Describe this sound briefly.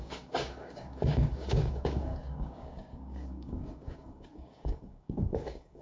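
A football kicked repeatedly with a sock-clad foot and rebounding off furniture on a wooden floor.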